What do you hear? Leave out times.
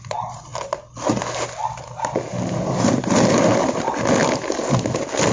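Woven plastic sack crinkling and tearing as hands rip it off a soil-packed root ball.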